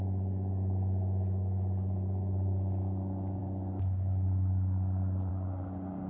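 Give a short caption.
Engines of express passenger riverboats running at speed as the boats pass: a steady low drone holding a few fixed pitches.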